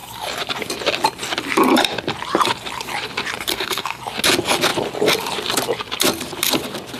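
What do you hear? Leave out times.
Close-miked chewing of powdery, snow-like refrozen ice: dense, irregular crunching and crackling with a few short pauses. The ice is also crunched as it is scooped from the bowl by hand and with a wooden spoon.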